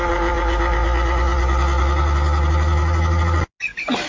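Old pedestal fan running flat out: a loud steady drone with a humming pitch and a heavy low rumble, cutting off suddenly near the end.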